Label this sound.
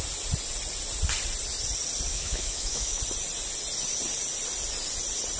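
insects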